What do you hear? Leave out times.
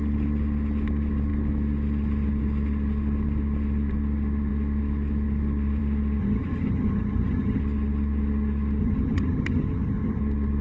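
2001 North River Sportster jet boat running upriver under power, its 240 Sport Jet giving a loud, steady engine note.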